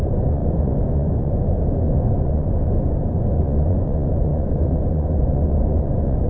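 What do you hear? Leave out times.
DAF XF 106 truck's 10.8-litre six-cylinder diesel engine running steadily at motorway cruise with tyre and road noise, heard from inside the cab: a constant low rumble. The truck is heavily laden, about 41.6 tonnes gross.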